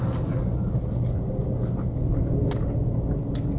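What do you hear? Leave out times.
Two men chewing mouthfuls of bacon burger, with a few sharp mouth clicks, over a low steady background hum.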